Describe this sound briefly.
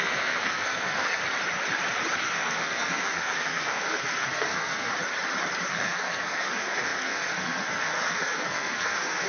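River water rushing and splashing over boulders in small rapids, a steady hiss-like flow.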